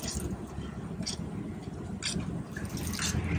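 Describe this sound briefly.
Fried tapioca chips crackling and a thin plastic bag crinkling as the chips are scooped by hand into the bag. The sound comes as scattered short crisp rustles.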